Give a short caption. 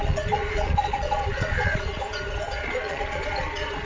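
A herd of camels at a watering pond: animal bells ringing steadily.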